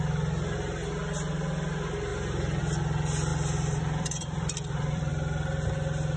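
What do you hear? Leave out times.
An engine running steadily at a constant pitch.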